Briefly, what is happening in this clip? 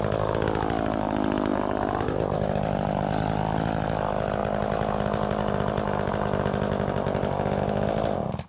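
Echo CS-303T two-stroke chainsaw running.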